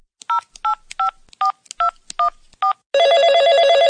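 A telephone number being dialed on a touch-tone keypad: seven short beeps, each two notes at once, about three a second. Near the end a telephone starts ringing with a fast trill.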